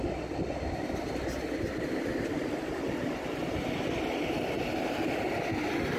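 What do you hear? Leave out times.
Freight train running along the track.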